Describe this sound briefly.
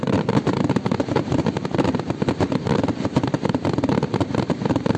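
Fireworks display.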